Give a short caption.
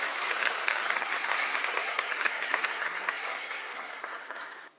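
Audience applauding.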